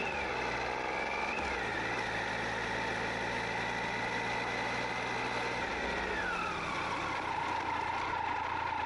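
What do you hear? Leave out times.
Triumph Tiger 800 XC's three-cylinder engine under way, its pitch rising and falling as the throttle and gears change.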